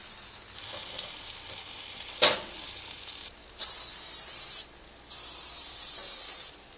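An aerosol cooking-oil spray can hisses in three bursts of about a second each, starting about halfway through, re-coating breaded chicken drumsticks on a crisper tray. Before that there is a quieter stretch with one sharp click as the drumsticks are turned.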